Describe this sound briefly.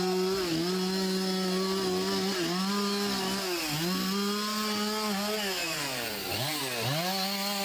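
Two-stroke chainsaw cutting through a felled tree trunk.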